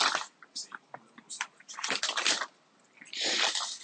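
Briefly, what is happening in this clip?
Rustling, crackling handling noise from a phone's microphone being rubbed and shifted in the hand, in four short bursts with small clicks between.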